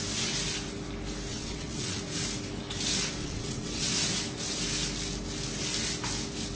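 Paint roller loaded with white emulsion paint rasping over a bare, unprimed cement surface in repeated back-and-forth strokes, about one a second.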